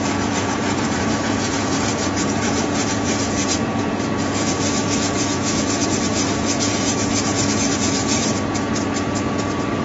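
Wire whisk stirring flour in a fine-mesh stainless steel sieve: a rapid scratchy rasping of wire against mesh as the flour is pushed through, easing off near the end. A steady low hum runs underneath.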